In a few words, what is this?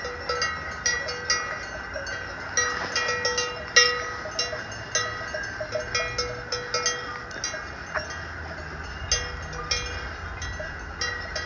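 cowbell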